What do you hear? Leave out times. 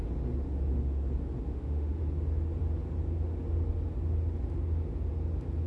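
Class 144 Pacer diesel railcar's underfloor engine heard from inside the carriage: a steady hum.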